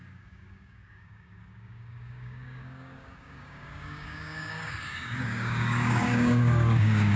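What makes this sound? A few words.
car engine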